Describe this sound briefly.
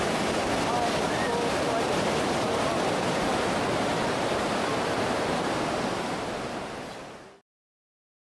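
Steady wash of ocean surf on a beach.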